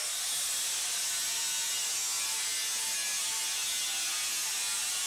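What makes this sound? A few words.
rasping noise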